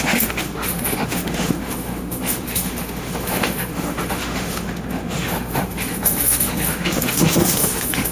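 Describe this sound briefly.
Small dogs playing rough: scattered knocks and thumps of paws and bodies.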